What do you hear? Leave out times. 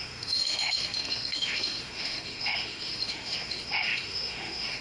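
Night insects chirping in a steady, high, pulsing trill.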